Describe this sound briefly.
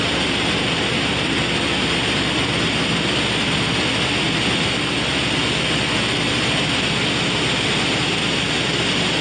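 Buckwheat grading machine running: grain rattling and sliding over its vibrating sieve screens makes a steady rushing noise, with a low machine hum underneath.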